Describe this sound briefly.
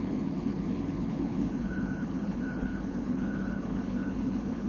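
Amphibious excavator's diesel engine running steadily as the machine moves on its freshly rejoined track.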